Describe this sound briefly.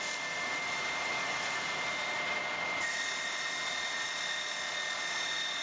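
Robotic belt grinding and polishing machines running, with a steady high whine over a hiss as brass faucet parts are pressed against the abrasive belts and buffing wheels.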